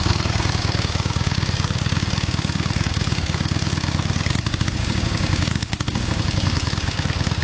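Vintage Indian V-twin motorcycle engine running at idle with a rapid, even beat of exhaust pulses, dipping briefly about six seconds in.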